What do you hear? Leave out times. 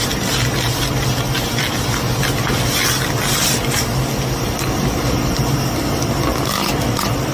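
Steady low room hum, with scattered rustles and a few sharp clicks and knocks from movement close to the microphone.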